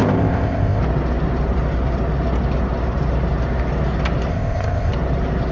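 Littell 40-24 power coil reel turning under its motor drive, running with a steady mechanical hum. A loud clunk sounds about a third of half a second in, and faint ticks come later.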